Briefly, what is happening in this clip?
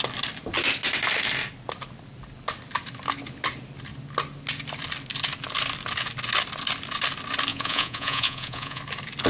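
A Torx screwdriver backs screws out of a Kobalt 24V MAX battery pack's plastic case. It makes many small irregular clicks and scrapes, broken by a few short louder rustles of handling.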